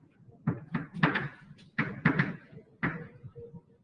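Chalk writing on a blackboard: about ten short, sharp chalk strokes and taps, irregularly spaced, as a word is written.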